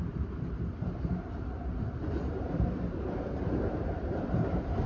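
Osaka Metro 30000-series subway train running through a tunnel: a steady low rumble of wheels and running gear.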